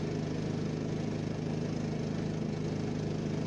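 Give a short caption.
Peque-peque longtail boat's small single-cylinder engine running steadily at cruising speed, with the rush of river water along the hull.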